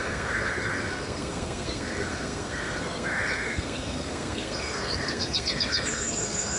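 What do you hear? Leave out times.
Dawn birdsong in open country.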